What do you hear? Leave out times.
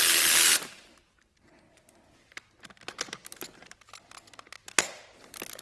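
Cordless battery-powered ratchet with an extension running steadily as it backs out a starter mounting bolt.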